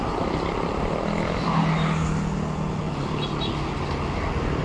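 Wind rushing over the camera microphone on a fast road-bike descent, with a low engine hum from nearby traffic between about one and two and a half seconds in.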